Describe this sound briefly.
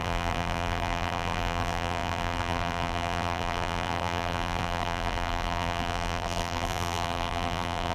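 Irish Rail 22000 Class diesel multiple unit standing with its engines idling.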